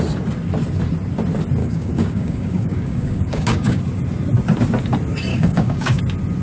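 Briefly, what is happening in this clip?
Steady low hum of an airliner cabin's air system while the plane sits at the gate, with scattered clicks and knocks on top.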